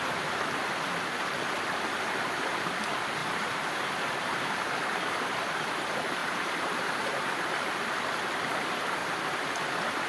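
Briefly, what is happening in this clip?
Shallow stream running over stones, a steady, even rush of water with no breaks.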